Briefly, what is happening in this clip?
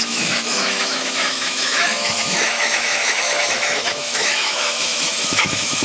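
Vacuum cleaner running steadily, its crevice nozzle sucking and scraping over carpet.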